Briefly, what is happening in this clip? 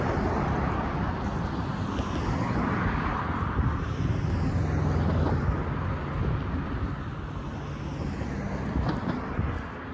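Road traffic.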